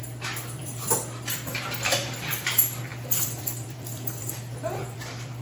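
A dog whining softly in a few short whimpers, among scattered light knocks and shuffling, over a steady low hum.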